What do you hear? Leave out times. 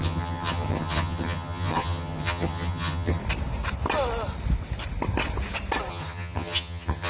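Tennis ball struck with a racket again and again in a rally on a clay court.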